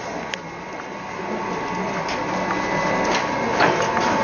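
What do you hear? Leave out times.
Automatic rotating mochi-baking machine running, its cast-iron moulds moving around the loop with a steady mechanical sound and a few sharp clicks.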